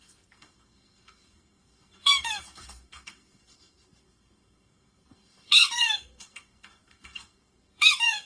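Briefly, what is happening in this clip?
Rubber squeaky toy squeezed over and over.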